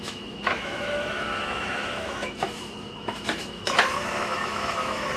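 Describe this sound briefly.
Bead roller's 12-volt electric motor and chain drive running in three short bursts under foot-pedal control. Each run starts and stops with a click, and the motor's whine rises and falls in pitch.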